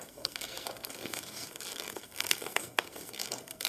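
A cardboard advent calendar door being pried open by hand, its packaging crinkling and crackling in irregular bursts of sharp little clicks.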